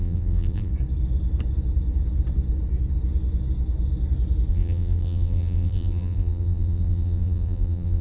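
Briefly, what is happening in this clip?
Steady low rumble of an idling engine, with a few faint clicks.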